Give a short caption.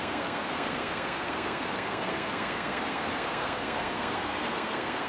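Whitewater rapid rushing, a loud, steady roar of churning water over rocks.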